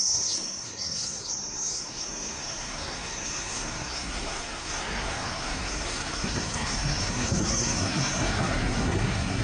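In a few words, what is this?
synthesized soundscape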